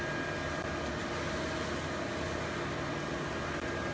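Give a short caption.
GreenMax A-C300 polystyrene foam densifier running and crushing loose styrofoam: a loud, steady machine noise with a constant whine held over it.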